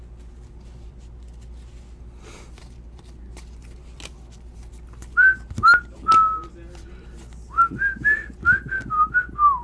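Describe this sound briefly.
A person whistling.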